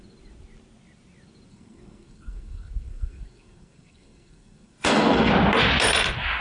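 A single rifle shot from a scoped USMC MC-1952 M1 Garand sniper rifle in .30-06, fired about four and a half seconds in after a quiet hold, with a long rolling report that carries on to the end.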